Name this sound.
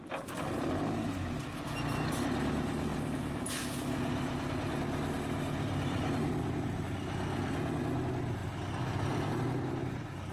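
diesel engine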